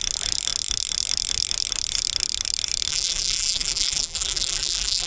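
Fly reel's click-and-pawl drag buzzing steadily as a hooked trout runs and pulls line off, with a brief break about four seconds in and a sudden stop near the end.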